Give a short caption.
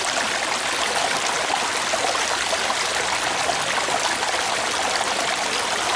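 Shallow rocky stream with water rushing and splashing over small cascades between boulders, a steady babbling rush.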